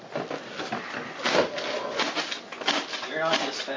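Indistinct talk from several people in a small room, mixed with small knocks and clatter.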